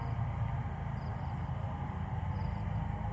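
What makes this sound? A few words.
insects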